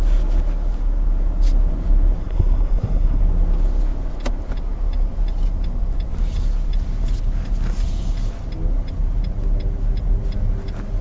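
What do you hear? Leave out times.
Cabin noise inside a 2022 Nissan Frontier Pro-4X pickup driving at city speeds: a steady low rumble of its 3.8-litre V6 and road noise. The engine note swells a couple of times as it pulls away.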